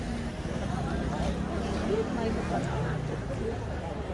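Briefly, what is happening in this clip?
Crowd babble on a busy street: many voices talking at once, none clear, over a steady low rumble of traffic.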